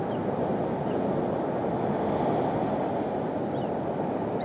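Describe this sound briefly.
Surf washing onto a rocky shore.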